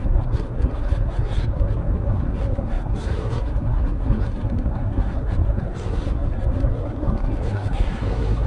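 Steady low rumble and hush of a large hall's background noise, with a faint steady hum and a few small rustles and ticks. No voices.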